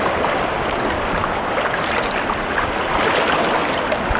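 Sea water rushing and splashing around a sea kayak as it is paddled, a steady wash with small scattered drips and splashes and a brief sharp click about a second in.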